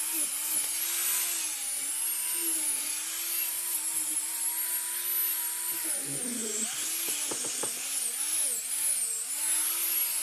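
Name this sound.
angle grinder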